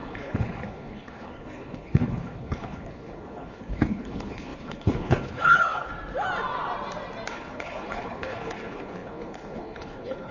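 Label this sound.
table tennis ball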